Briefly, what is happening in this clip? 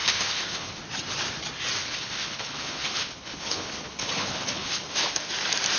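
Scissors cutting into a nylon down jacket, with the jacket's shell fabric rustling as it is handled.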